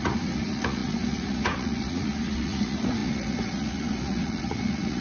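A steady low hum, with three or four sharp knocks of a wooden spatula against a nonstick frying pan as pork, onion and peppers are stirred.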